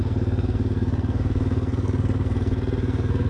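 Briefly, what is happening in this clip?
Yamaha Raptor 350 quad bike's single-cylinder four-stroke engine running while riding at low speed.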